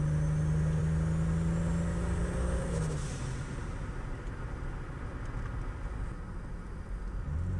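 Turbocharged Buick 3800 V6 (L36) in a Pontiac Grand Prix, heard from inside the cabin while driving under light throttle. The engine note holds steady with a faint rising whistle above it, drops away about three seconds in to leave road and tyre noise, and picks up again near the end.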